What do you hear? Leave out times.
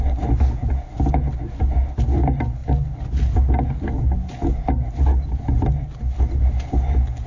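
Footsteps crunching on dry grass and dirt while walking, with heavy low thuds at each stride from the jostled body-carried camera.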